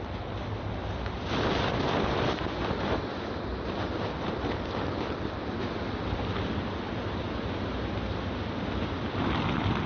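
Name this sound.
tent fabric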